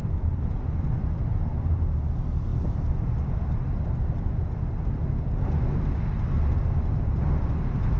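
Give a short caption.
Low, steady rumble of a car in slow stop-and-go traffic.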